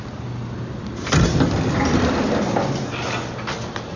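Elevator doors of a 1968 Westinghouse traction elevator opening: a sudden clunk about one and a half seconds in as the doors start moving, then the panels sliding open with a rumble for about two seconds.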